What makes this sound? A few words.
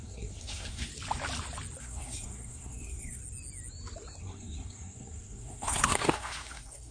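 fish splash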